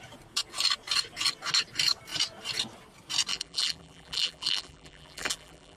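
Chef's knife chopping a green vegetable on a glass cutting board: a run of sharp clicks as the blade strikes the board, about three a second, stopping about four and a half seconds in after one last stroke.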